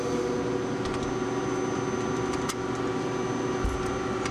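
Steady, loud hum of a powered-up Okuma LB-25C CNC lathe, from its motors and cabinet equipment, with several fixed tones. A few light clicks and a low bump near the end come from a hand at the cabinet door's latch.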